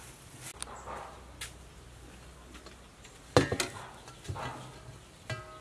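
Kitchen handling sounds: a sharp knock about three and a half seconds in, then a few lighter knocks as a metal cleaver and a stainless steel bowl are handled on the table. Near the end the bowl rings briefly.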